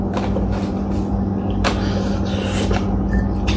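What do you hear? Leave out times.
Close-up chewing of noodles, with scattered small clicks and crackles, over a steady low hum.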